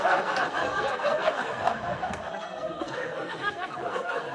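Comedy club audience laughing after a punchline, the laughter slowly dying down.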